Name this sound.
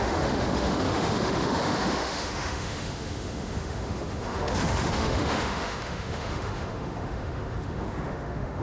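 ocean surf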